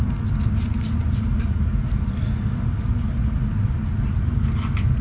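A steady low hum, with faint light clicks of small metal carburettor parts being handled and fitted.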